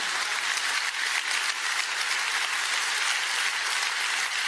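A large theatre audience applauding, a steady dense clapping with no letting up.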